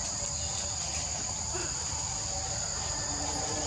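A steady, high-pitched insect chorus holding two even tones, over a low background rumble.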